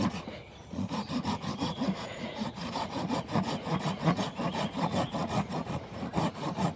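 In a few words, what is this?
hand saw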